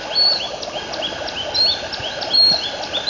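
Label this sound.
bird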